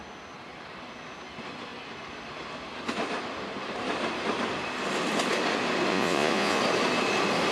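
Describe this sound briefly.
A six-car JR West 117 series electric multiple unit running past.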